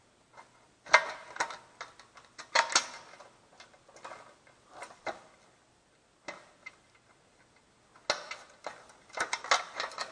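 Hands fitting the oil fill tube and its bolt onto a Honda GXV160 engine: scattered light clicks and taps of parts, with several close together near the end.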